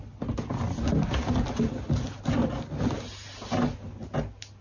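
Cardboard box scraping and rustling, with a string of irregular dull knocks, as a Ninja Foodi grill is lifted out of its packaging and handled.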